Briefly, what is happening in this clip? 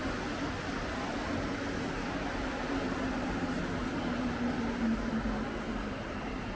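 Rubber-tyred Montreal metro train running.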